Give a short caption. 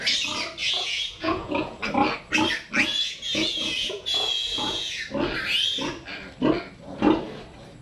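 Piglets squealing shrilly and over and over, high-pitched distress squeals as they are caught and held up by the hind legs for injections.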